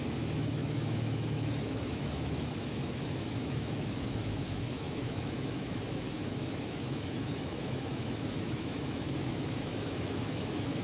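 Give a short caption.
Light propeller aircraft's engine and airflow heard from inside the cockpit in flight: a steady rushing noise over a low engine drone.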